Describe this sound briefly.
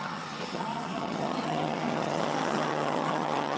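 Racing four-stroke Vespa scooters' engines at high revs going past.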